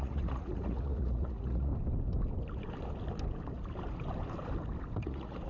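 Strong wind rumbling on the microphone over paddle splashes and water lapping as a canoe is paddled through choppy water.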